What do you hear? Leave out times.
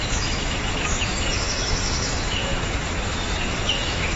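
Small birds singing in short, repeated chirping phrases, scattered through the whole stretch, over a steady low hiss of background noise from the trail camera's microphone.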